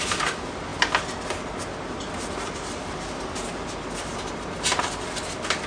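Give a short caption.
Stiff yellow card paper being folded and handled by hand: scattered short rustles and crisp crackles over a steady low hiss.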